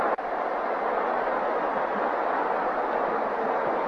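Steady roar of a large football stadium crowd heard through an old television broadcast, with a brief drop-out about a third of a second in.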